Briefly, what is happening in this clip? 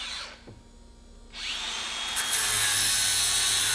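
Angle grinder with a cut-off wheel cutting into the steel crimp ferrule of a hydraulic hose fitting, to relieve the crimp so the fitting can be pried off.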